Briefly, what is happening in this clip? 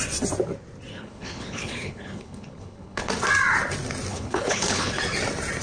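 Gym chalk crumbled and squeezed in bare hands: dry, powdery crunching with small crackles.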